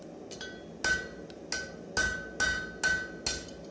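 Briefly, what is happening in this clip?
Hand hammer blows on a red-hot steel bar on an anvil, forging it.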